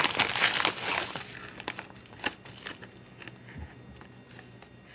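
Crinkling and rustling of a plastic packet of powdered drink mix for about two seconds, then quieter, with a few faint scrapes and taps from a plastic spoon scooping the powder.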